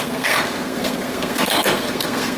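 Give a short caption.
Large cardboard box being handled and opened on a table: scattered sharp taps and knocks as it is turned and set down.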